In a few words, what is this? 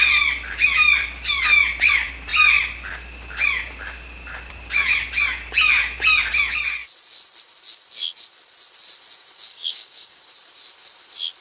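parrot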